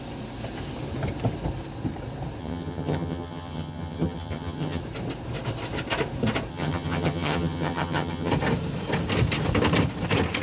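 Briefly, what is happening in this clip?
Sonny's conveyor car wash tunnel heard from inside the car's cabin.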